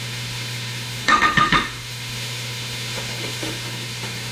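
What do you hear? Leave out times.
Chopped onions sautéing in a frying pan, sizzling while they are stirred with a wooden spatula.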